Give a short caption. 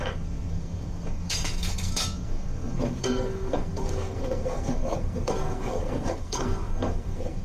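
A spoon stirring and scraping in a pan of frying onion masala, clinking irregularly against the metal with short rings.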